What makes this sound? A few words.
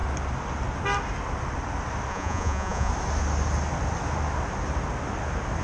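car horn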